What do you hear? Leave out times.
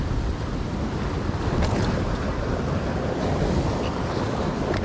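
Ocean surf surging and breaking over the rocks below, a steady wash of white water, with wind buffeting the microphone.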